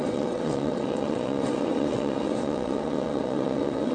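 Steady faint hum of room noise.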